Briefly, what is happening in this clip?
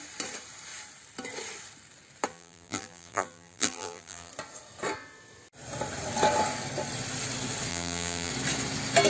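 Steel spatula scraping and knocking against an iron kadai as onions and tomatoes are stirred.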